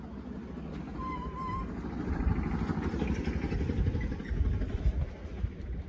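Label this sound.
cart engine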